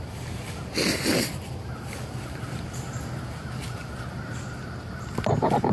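Close handling noise from a hunter's gear and camera in a tree stand: two short rustles about half a second in, then a cluster of sharp clicks and knocks near the end as the camera is moved.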